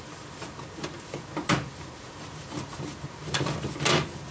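Screwdriver working a screw into the metal rear panel of a Sony CDP-CX350 CD player: scattered small ticks and scrapes, with two sharper knocks, one about one and a half seconds in and a louder one near the end.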